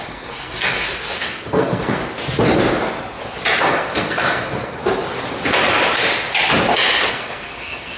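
Clear plastic sheeting crackling and rustling in a run of sharp bursts, roughly one a second, as it is gathered and rolled up by hand, the loudest near the end.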